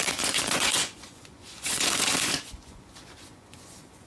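A deck of tarot cards being riffle-shuffled twice. The first rapid flutter of cards lasts about a second, and a second, shorter one comes about two seconds in.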